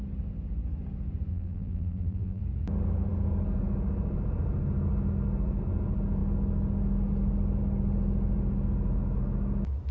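A large engine running with a steady low drone. About three seconds in it suddenly gets louder, then holds steady until it changes abruptly near the end.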